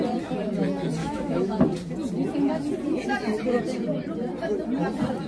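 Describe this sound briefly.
Murmur of many people talking at once in a large room.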